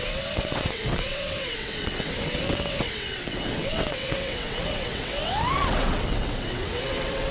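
FPV quadcopter's electric motors and propellers whining in flight, the pitch sliding up and down with the throttle and climbing sharply in a brief punch about two-thirds of the way through. A few sharp clicks come through over the whine.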